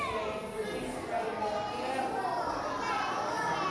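A crowd of young children talking and calling out at once, many voices overlapping without a break.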